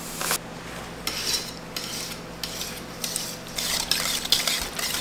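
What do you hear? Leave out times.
Sauce being stirred in a stainless steel mixing bowl.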